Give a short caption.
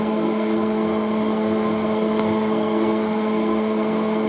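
A steady electrical hum made of several even tones.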